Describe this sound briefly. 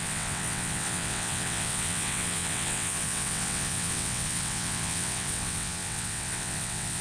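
Motor scooters and a van driving through shallow floodwater: small engines running, with the tyres swishing and splashing through the water.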